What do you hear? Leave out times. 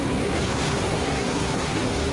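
Rushing water from a dam's single open sluice gate, churning into white foam.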